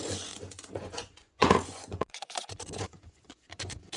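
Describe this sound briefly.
Steel hand tools and small metal snowmobile skid parts clinking, scraping and clattering on a workbench as the parts are worked apart. The sounds come in irregular bursts.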